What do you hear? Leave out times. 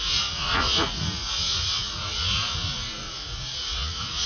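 Footsteps crunching on a packed snow path.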